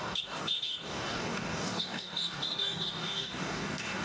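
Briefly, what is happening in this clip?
Busy street traffic noise with a few short vehicle horn toots, and some quick metallic clinks of cooking utensils at a street-food griddle, with abrupt cuts in the sound.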